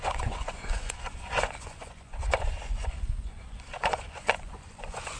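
Light handling noises from fingers working string around a plastic toy truck: scattered small clicks and rustles at irregular moments, over a faint low rumble.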